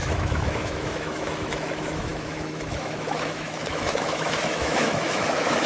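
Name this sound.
water splashing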